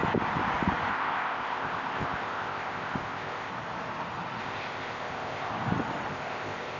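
Steady outdoor hum of distant traffic, with a few dull low thumps near the start, once about six seconds in and several near the end.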